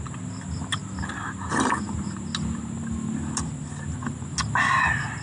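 Spoon and fork clinking and scraping against a metal frying pan while eating, with sharp clicks about once a second. A louder vocal sound is heard briefly near the end.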